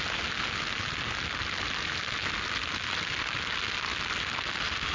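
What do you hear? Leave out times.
Light rain falling on a street, a faint even hiss with fine drop ticks.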